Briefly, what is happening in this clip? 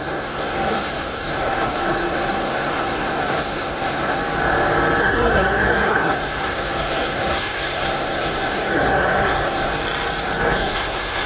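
220-grit sandpaper held by hand against a bocote pendant spinning on a wood lathe, a steady rubbing hiss over the constant hum of the lathe's motor. The hiss drops out briefly a few times while the motor runs on.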